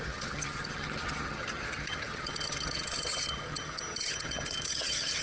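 Fishing reel ratcheting in two bursts of rapid clicking with a high whine, each lasting about a second.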